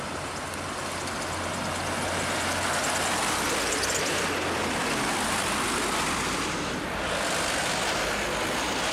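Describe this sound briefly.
Trucks passing close by on a highway, their engines humming under tyre and road noise. The sound swells and fades as each vehicle goes past.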